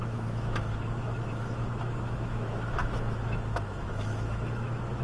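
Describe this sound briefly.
Toyota 4x4 driving slowly over a rocky trail: a steady low engine drone.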